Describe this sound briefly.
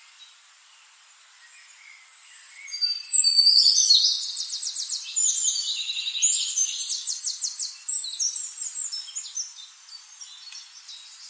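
Small songbirds chirping and trilling.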